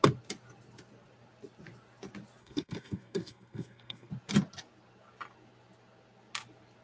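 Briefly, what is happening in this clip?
Scattered small clicks and taps of hard plastic model-kit parts and a small screwdriver being handled on a cutting mat.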